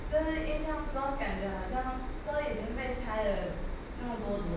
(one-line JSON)
{"title": "tamtamART.Taipei, Taipei City - Forum", "date": "2013-06-16 17:03:00", "description": "Forum, Share hiking eastern Taiwan environmental changes and problems, Sony PCM D50 + Soundman OKM II", "latitude": "25.05", "longitude": "121.52", "altitude": "24", "timezone": "Asia/Taipei"}